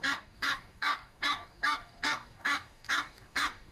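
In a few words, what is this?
cattle; geese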